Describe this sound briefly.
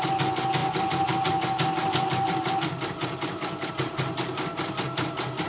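CNY portable computerized embroidery machine stitching a design: a rapid, steady needle clatter over a motor whine that steps up and down in pitch several times.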